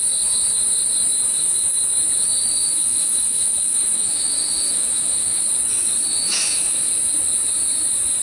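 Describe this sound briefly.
Crickets chirping continuously.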